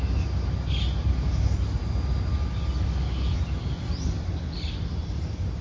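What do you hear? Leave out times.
Birds chirping.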